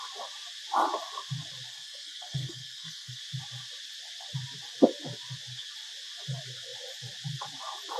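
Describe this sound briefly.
Steady high-pitched buzzing of an insect chorus in the forest. Scattered faint knocks and rustles sit over it, with a few louder short sounds.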